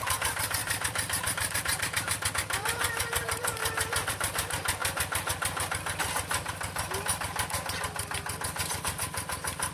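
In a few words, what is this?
hand tractor engine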